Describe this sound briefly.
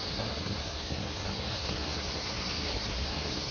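Steady heavy rain falling, a dense even hiss with a low rumble beneath it.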